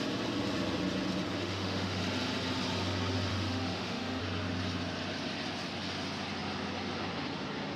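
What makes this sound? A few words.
diesel locomotive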